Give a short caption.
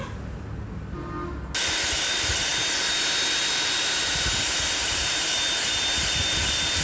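Disc sander with a sanding pad running in three loud, steady bursts that start and stop abruptly.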